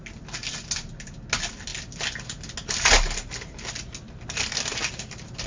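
Foil wrapper of a trading card pack crinkling and tearing as it is opened, in irregular rustling bursts, the loudest about three seconds in.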